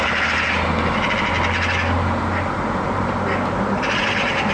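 Eurasian magpies chattering: harsh, rapid rattling calls in several bouts, loudest just after the start and again near the end. A faint low hum runs under the first half.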